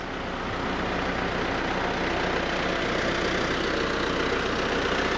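Heavy construction machinery's diesel engine running steadily with a low drone, growing a little louder over the first second and then holding even.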